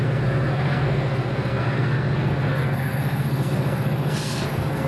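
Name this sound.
locomotive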